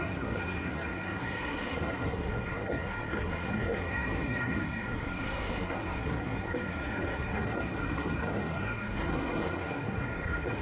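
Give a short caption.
Train of CET coal hopper wagons rolling past at close range.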